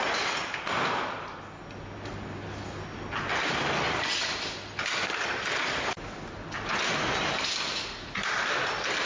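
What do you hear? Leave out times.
Wooden jacquard hand loom worked by hand.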